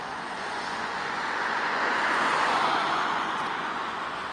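A car driving past on the road; its tyre and engine noise swells to a peak about halfway through and then fades away.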